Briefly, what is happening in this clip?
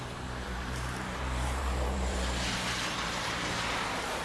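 Steady rush of a flooded river, with wind buffeting the microphone.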